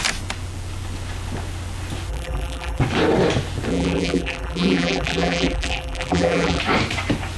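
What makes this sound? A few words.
dogs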